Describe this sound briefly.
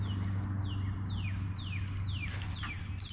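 Steady low hum of a small electric motor, most likely the boat's trolling motor.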